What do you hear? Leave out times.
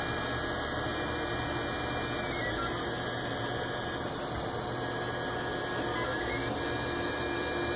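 ORD Bot 3D printer printing. Its stepper motors whine in steady tones whose pitch glides up and down as the moves speed up and slow down.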